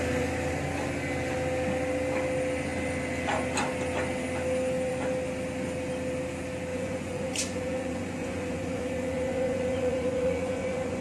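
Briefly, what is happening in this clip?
Long-reach excavator running.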